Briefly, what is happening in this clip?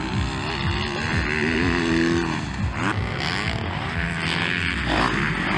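Motocross dirt bike engines racing on the track, revving up and down repeatedly as the bikes accelerate, shift and pass.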